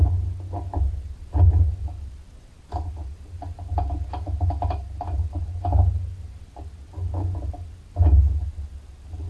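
Quick-change tool post and tool holder on a PM1236T lathe being adjusted by hand to set tool height: irregular metallic clicks and taps, with dull low bumps.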